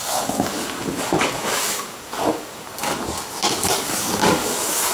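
Cardboard and paper packaging rustling and scraping as orange manual envelopes are handled and set down in a cardboard shipping box, with a few sharp taps near the end.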